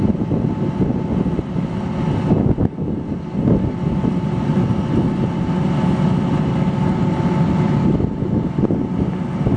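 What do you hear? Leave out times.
Loud, steady machine noise of an ag plane being loaded from a tender truck's auger.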